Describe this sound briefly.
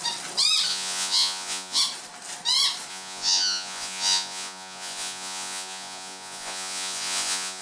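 Black dwarf poodle puppies yipping and squeaking in short, high-pitched calls while they scramble through a rustling fabric play tunnel.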